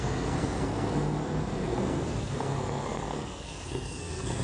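Open-piped Scania V8 in a 3-series tractor unit driving past close by. The loud exhaust note dips briefly a little past three seconds in, then picks up again near the end.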